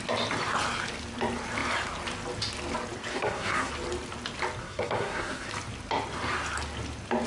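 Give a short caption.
Wooden spatula stirring and scraping mutton curry in an oiled non-stick pan.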